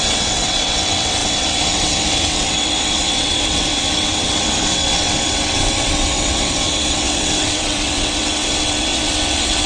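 Steady machine whine from a running motor: a stack of even tones holding one pitch.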